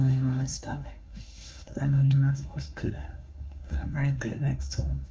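A woman talking in a low, hushed voice, in short phrases with pauses between them.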